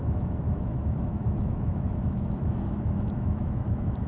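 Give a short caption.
Steady low rumble of road and engine noise inside a moving car's cabin.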